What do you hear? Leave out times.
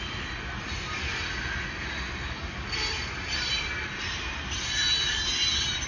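Loaded coal cars of a long freight train rolling past: a steady low rumble of wheels on rail.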